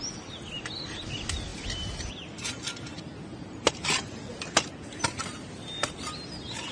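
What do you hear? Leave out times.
Stainless steel grinder parts being handled and fitted together.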